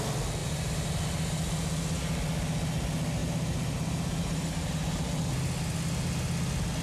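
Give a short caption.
A freshly restored 440 Six Pack V8 from a 1969½ Dodge Super Bee, topped with three Holley two-barrel carburettors, idling steadily. It is a newly restored engine running well after a hard first start.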